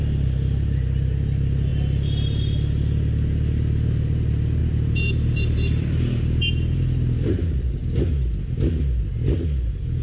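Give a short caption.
Suzuki Hayabusa's inline-four engine running at low revs in slow stop-and-go riding, its pitch wavering up and down with small throttle changes.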